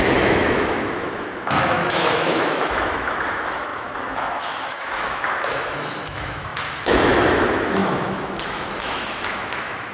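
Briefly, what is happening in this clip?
Table tennis ball clicking off the paddles and bouncing on the table in quick rallies, with short breaks between points.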